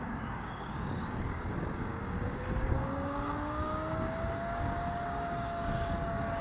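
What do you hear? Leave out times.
Blade 180 CFX electric RC helicopter spooling up for flight.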